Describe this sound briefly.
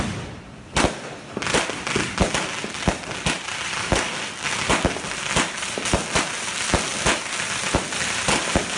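Aerial fireworks going off close by: a rapid, continuous run of bangs and crackling.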